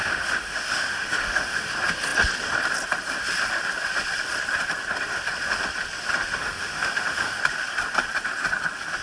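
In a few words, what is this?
windsurf board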